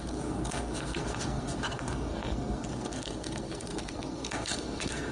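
Scissors cutting through paper: faint, scattered snips and clicks.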